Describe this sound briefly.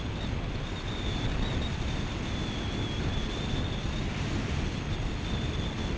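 Wind rushing over a helmet camera's microphone on a moving 50cc scooter, an uneven low rumble throughout.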